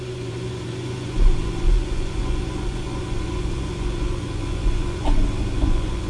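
Kokoni EC2 mini 3D printer's motors driving the print head and axes through its start-up setup and calibration routine: an uneven low mechanical rumble that starts about one and a half seconds in, over a steady hum, with a couple of light clicks near the end.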